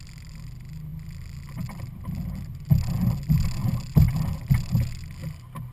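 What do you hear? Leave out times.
Evinrude 50 hp E-TEC two-stroke outboard running slowly at light throttle as the boat manoeuvres, a steady low rumble.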